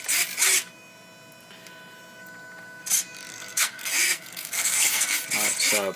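Small RC servos in a glider's wing and pod driving the control surfaces, whirring in short rasping bursts as they move. Under them runs a steady buzz from servos held stalled against fully deployed flaps.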